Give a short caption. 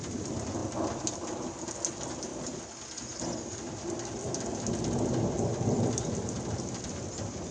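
Heavy downpour of a thunderstorm, rain hissing steadily with close drops tapping, while thunder rumbles repeatedly in several long swells.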